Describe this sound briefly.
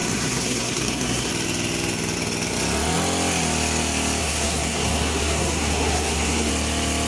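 Two-stroke engine of a Fujima 767 knapsack power sprayer running, starting abruptly.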